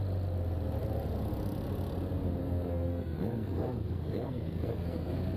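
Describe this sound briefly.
Motorcycle engines in a group ride: the BMW F800GS parallel-twin with its open, exhaust-only pipe running underneath while several motorcycles around it rev up and down, their pitches rising and falling, with a few sharp pops.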